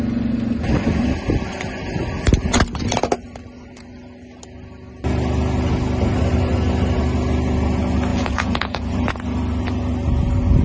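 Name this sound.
car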